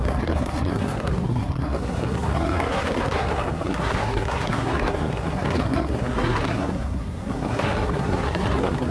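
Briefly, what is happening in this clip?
Steady wind rush buffeting the microphone on a sport motorcycle at highway speed, mixed with the bike's engine and road noise.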